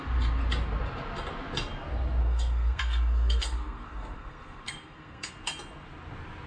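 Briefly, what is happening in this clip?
Small metal bolts and nuts clicking and clinking by hand against a wastegate flange, irregular light ticks throughout.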